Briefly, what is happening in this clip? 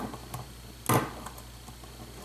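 Lock pick working the pins of a euro-profile cylinder lock held under a tension wrench, making irregular small metallic clicks and crunching.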